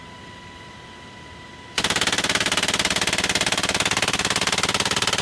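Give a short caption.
Browning M2 .50 caliber heavy machine gun firing from a helicopter door mount in three sustained bursts.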